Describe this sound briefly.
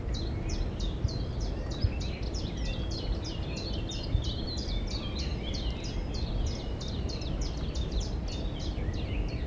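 Wild birds singing around a woodland pool.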